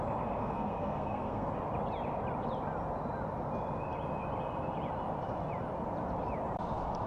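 Small birds chirping and whistling in short calls over a steady low background rush.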